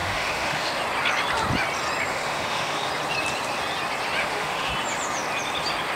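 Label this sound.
birds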